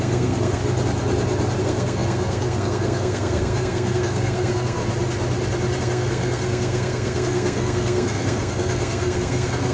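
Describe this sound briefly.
Barcode sticker making machine running with a steady, even hum from its motor, no change in speed.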